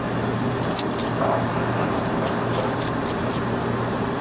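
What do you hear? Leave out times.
A small spoon scraping the fuzzy choke fibres out of a globe artichoke's bottom, heard as a few light scrapes and clicks. A steady background hum runs under it.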